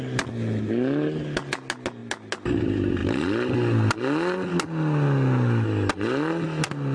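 MINI hatchback with an ARMYTRIX aftermarket exhaust being revved repeatedly, the engine pitch climbing and falling, with sharp exhaust pops and bangs between revs, including a rapid string of five or six about one and a half seconds in.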